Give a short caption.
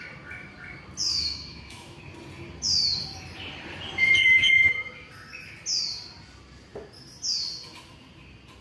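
Repeated high chirping calls of an animal.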